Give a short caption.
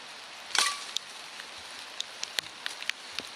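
A compact folding shovel's blade used as an axe, hacking into holly branches: about ten hard, irregularly spaced chops, with rustling of leaves between them. A steady hiss of rain runs underneath.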